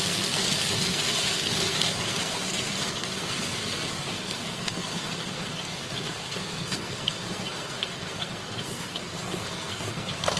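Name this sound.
rain on car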